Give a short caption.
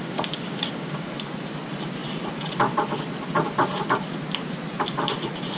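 Hands handling a coax cable strung with taped ferrite beads and sliding heat shrink tubing along it.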